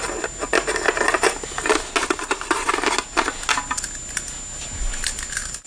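Quick irregular clicks and taps of small hard plastic toy figurines being picked up and handled, knocking against each other and the wooden board, busy for about four seconds and then thinning out.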